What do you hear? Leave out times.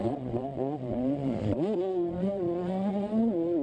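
1992 Honda CR125's single-cylinder two-stroke engine revving hard under race load, its pitch climbing and falling again and again as the rider accelerates, shifts and backs off.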